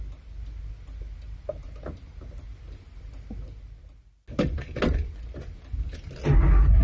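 Keys jingling and small clicks as a new ignition lock cylinder is pushed into a Ford F350 steering column and the key is turned. About six seconds in, the truck's engine starts and settles into a loud, steady, deep running.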